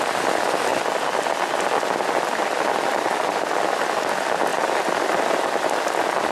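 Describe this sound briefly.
Heavy rain falling steadily: a dense, even hiss of drops with no let-up.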